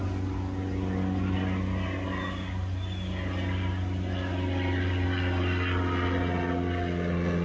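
A steady engine drone with a low hum and overtones, gradually getting louder.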